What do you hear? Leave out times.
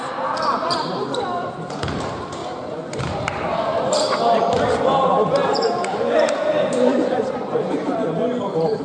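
A basketball bouncing on a sports-hall floor during play, with players' voices calling out, in the echo of a large hall.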